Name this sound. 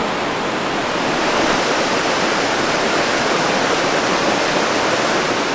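stream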